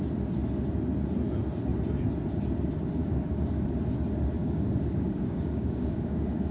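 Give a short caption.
Cabin of a Waratah electric suburban train running at speed: a steady low rumble of wheels on rails and running gear.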